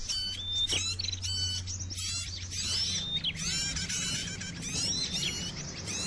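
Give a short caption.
A loud, dense chatter of many small songbirds calling over one another, with rapid chirps, trills and whistled glides.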